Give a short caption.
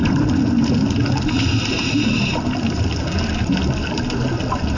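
Scuba diver breathing through a regulator underwater.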